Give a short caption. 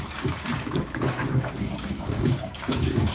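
A dog eating dry kibble from a metal bowl: rapid, irregular crunching and clattering of the food.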